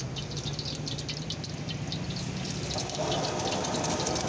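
Gas wok burner running steadily under a carbon-steel wok, with hot oil crackling in the pan. About three seconds in, a stream of oil is poured into the hot wok and adds a louder pouring, sizzling noise.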